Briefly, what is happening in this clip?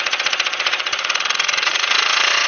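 Mamod SE2 model steam engine running under steam, its single oscillating cylinder giving rapid, even exhaust chuffs.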